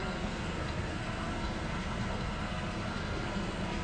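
Steady car cabin noise from the engine and road, a low rumble, with a faint regular ticking of about three ticks a second.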